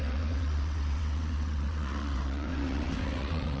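Steady low rumble of road traffic, with a vehicle's engine hum standing out for a second or so past the middle.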